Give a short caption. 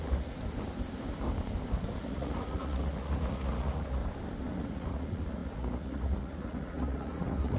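Wind buffeting the microphone and road rumble while riding an e-bike along a paved road.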